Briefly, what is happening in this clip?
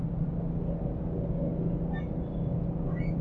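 Steady drone of city traffic.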